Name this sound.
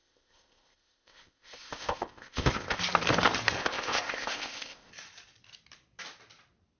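paper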